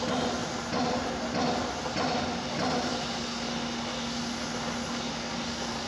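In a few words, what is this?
hammer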